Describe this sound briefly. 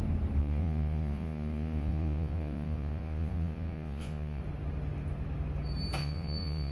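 Interior of an Isuzu city bus.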